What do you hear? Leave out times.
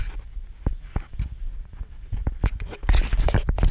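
Handling noise from an action camera in a hard plastic waterproof housing: scattered scrapes, rubs and knocks as it is moved about and set down.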